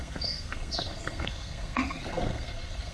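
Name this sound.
birds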